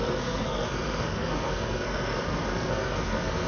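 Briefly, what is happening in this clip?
Wood lathe running steadily as a cloth is held against the spinning turned wooden horn, a loud constant machine noise with a low hum.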